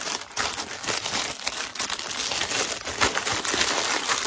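Clear plastic packaging bag crinkling as it is handled and pushed around a folded piece of fabric, a dense run of small crackles with no pause.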